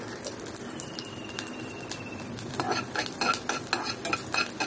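Chopped garlic sizzling in hot oil in a pan, with a spatula stirring and clicking against the pan from about two and a half seconds in.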